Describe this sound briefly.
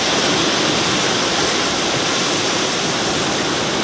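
Gulf of Mexico surf washing steadily onto a sandy beach, a continuous rush of breaking waves.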